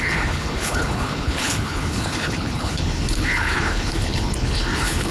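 Crows cawing faintly a few times, the longest and loudest call about three seconds in.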